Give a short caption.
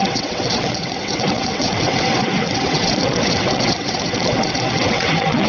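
Scott Foil road bike with Dura-Ace components ridden in a race, heard through its handlebar-mounted camera: a steady, dense mechanical whir and rattle of drivetrain and road vibration.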